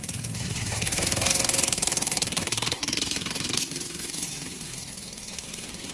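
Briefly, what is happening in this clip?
Go-kart's small engine revving hard as the kart slides across gravel, with the hiss of gravel and dirt spraying from the tyres.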